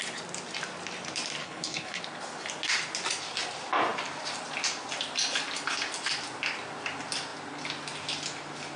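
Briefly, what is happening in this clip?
Clear plastic mask pouch being kneaded by hand to mix the Meeth Morerich face mask inside, the plastic crinkling and crackling irregularly, with a couple of sharper taps.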